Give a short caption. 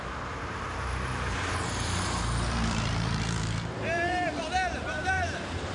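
Road traffic.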